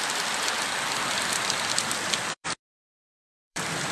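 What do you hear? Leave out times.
Heavy rain pouring down on a flooded street, a dense steady hiss of rain on water and ground.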